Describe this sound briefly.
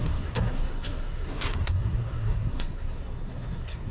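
Boat engine running steadily under way.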